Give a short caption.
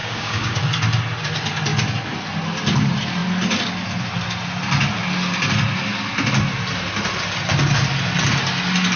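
TT-scale model of a class 842 diesel railcar running on a layout: its small electric motor and gearing hum steadily, with scattered clicks from the wheels on the track.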